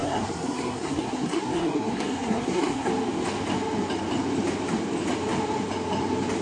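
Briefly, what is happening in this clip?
Toei 5300 series electric train pulling away past the platform.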